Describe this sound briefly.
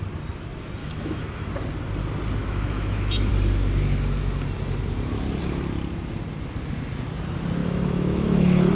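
Motor scooter engine idling with road traffic going by.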